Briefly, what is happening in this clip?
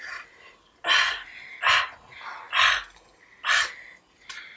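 A man's heavy, effortful breathing: rough breaths.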